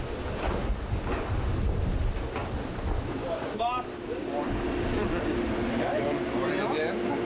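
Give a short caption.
Steady background noise on the launch pad structure: a low rumble like wind on the microphone, with a steady high hiss.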